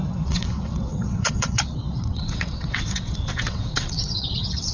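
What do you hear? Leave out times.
A bird singing in the background.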